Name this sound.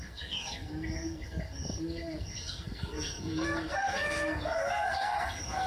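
rooster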